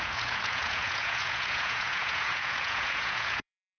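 Audience applauding, a steady dense clapping that cuts off suddenly near the end.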